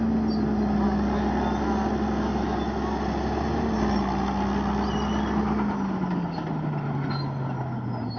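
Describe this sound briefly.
Caterpillar D9H crawler dozer's diesel engine running hard as the machine travels.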